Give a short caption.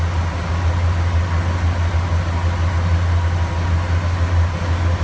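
Ford F-250 truck's engine running with a steady low hum, heard from underneath while the driveshaft turns. The driveshaft has been shaking badly since its three U-joints were replaced, which the owners suspect were installed the wrong way.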